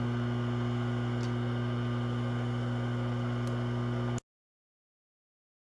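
Steady low electrical hum, with a couple of faint ticks, that cuts off abruptly to complete silence about four seconds in.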